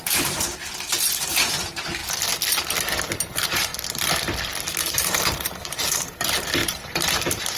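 Steel ladle stirring whole snails in their shells in an aluminium kadai: shells clink and rattle against each other and the pan in quick, irregular clicks.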